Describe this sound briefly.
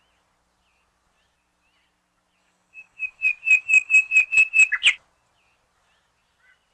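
A small bird chirping in three bursts of quick, sharp notes.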